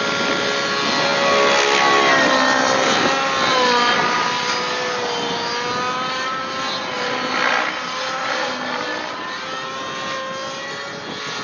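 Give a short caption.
Align T-Rex 700 radio-controlled helicopter flying aerobatic manoeuvres: the drivetrain and rotor blades whine in a pitch that keeps rising and falling as the load changes.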